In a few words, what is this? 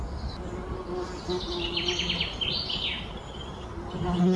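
insect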